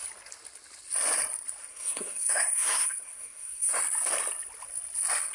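Conical bamboo polo fish traps plunged down into shallow water again and again, a splash with each plunge, about nine in all and often two close together.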